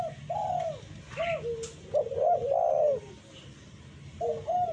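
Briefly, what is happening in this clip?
Spotted dove (tekukur) cooing.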